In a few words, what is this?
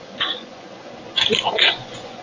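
keyboard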